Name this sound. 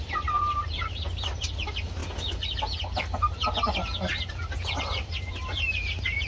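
chicks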